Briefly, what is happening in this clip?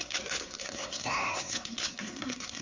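Wrapper of a 2017 Topps Gypsy Queen baseball card pack torn open and crinkled by hand.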